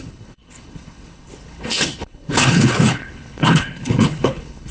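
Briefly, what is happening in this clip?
Scattered clinks and knocks of cooking utensils at a wood-fire hearth: metal tongs, clay pot and steel tray.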